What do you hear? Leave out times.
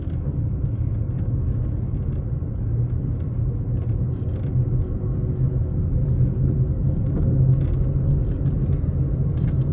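Amtrak Superliner sleeping car rolling along the track, heard from inside.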